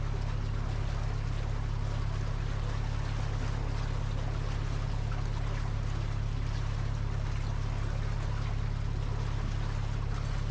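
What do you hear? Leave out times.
Narrowboat diesel engine idling steadily, with a steady rush of water alongside.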